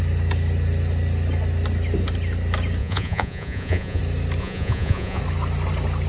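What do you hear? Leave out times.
Light water sloshing and splashing as the wooden poling skiff is slid into the creek and poled along, over a steady low hum.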